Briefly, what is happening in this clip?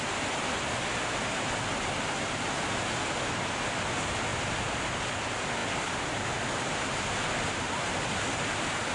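A large waterfall rushing steadily, a dense, even wash of water noise.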